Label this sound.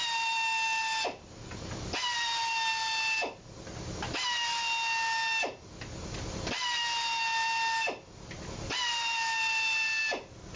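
air ratchet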